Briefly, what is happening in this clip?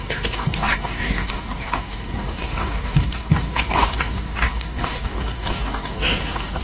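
Two Papillon puppies eating from a glass bowl.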